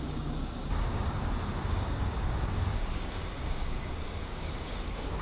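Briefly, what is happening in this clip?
Outdoor ambience.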